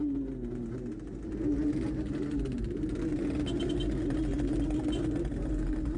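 Motorcycle engine running, its pitch wavering up and down.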